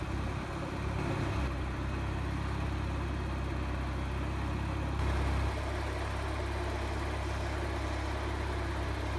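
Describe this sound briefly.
John Deere 400 garden tractor's twin-cylinder engine running steadily, its level jumping abruptly a few times.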